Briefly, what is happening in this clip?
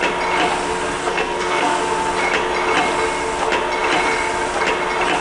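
MultiFill pocket filler running as it doses sliced mushrooms into glass jars.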